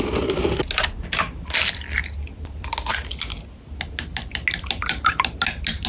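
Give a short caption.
Close-up handling and opening of an instant-noodle paper cup.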